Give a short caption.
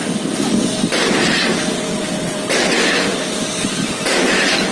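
Piling hammer driving steel sheet piles.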